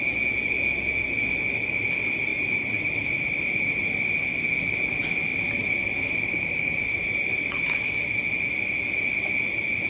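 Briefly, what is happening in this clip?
A steady high-pitched trill that holds one pitch without a break, with a few faint clicks from eating.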